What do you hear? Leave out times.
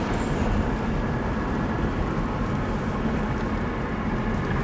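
Car driving along a road, its tyre and road noise heard from inside the cabin.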